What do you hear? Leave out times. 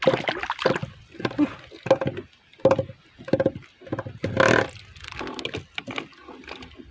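Irregular knocks, taps and slaps on the wooden hull of a small outrigger canoe, with some water sloshing, as fish are hauled aboard on a sabiki handline and unhooked by hand.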